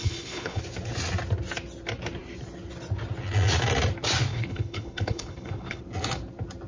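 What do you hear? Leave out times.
Scattered plastic clicks, knocks and scrapes as the clear bean hopper of a Bodum Bistro electric burr grinder is seated, twisted to lock and lifted off its body.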